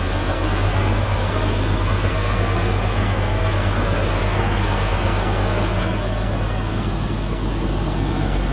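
1951 Oliver 77 tractor's six-cylinder engine running steadily.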